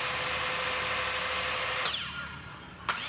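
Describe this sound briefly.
Hitachi C6MB4 165 mm corded circular saw run free with no cut.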